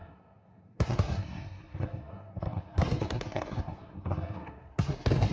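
Aerial firework shells bursting in quick succession, about six sudden bangs, each followed by a dense crackle that fades. The bursts come thicker in the last second and a half.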